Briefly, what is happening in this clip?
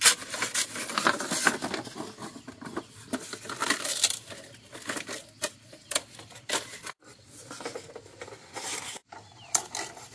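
Machete blade scraping and shaving along green bamboo strips, a quick run of rasping strokes and small clicks, as the bamboo is prepared for weaving a basket.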